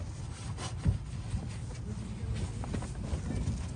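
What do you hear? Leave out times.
Microfiber towel rubbing over a chrome exhaust tip trim in irregular wiping strokes, with a few small knocks over a low steady rumble.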